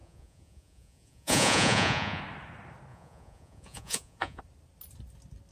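A single shot from a Savage .243 Winchester bolt-action rifle: a sudden sharp report about one and a half seconds in that rings and echoes away over about a second and a half. A few quick clicks follow, the bolt being worked.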